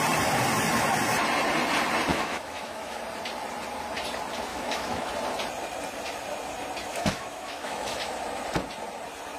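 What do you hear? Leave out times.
Rotary veneer peeling lathe running as it peels a log into a continuous sheet of veneer: loud, steady machine noise.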